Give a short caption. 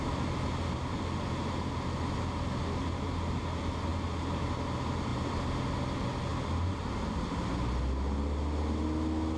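Cessna 152's four-cylinder Lycoming engine and two-blade propeller droning loudly inside the cockpit in flight.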